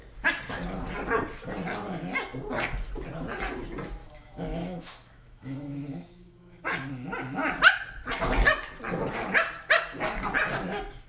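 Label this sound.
dog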